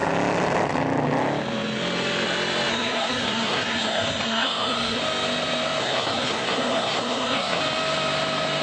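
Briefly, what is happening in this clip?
Supercharged burnout car revving hard while its spinning rear tyres scrub and smoke.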